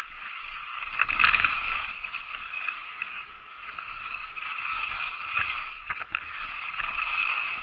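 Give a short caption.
Skis sliding down a groomed snow slope.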